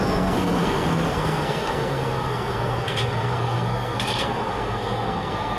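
Four coupled X 4300 'Caravelle' diesel railcars running, a broad rumble with an engine note that falls in pitch over the first few seconds and then holds low. Two brief high hisses come about three and four seconds in.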